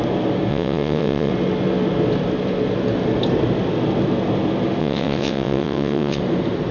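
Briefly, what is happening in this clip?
Car engine and tyre noise heard from inside the cabin while driving at a steady speed, a constant drone with a few faint clicks.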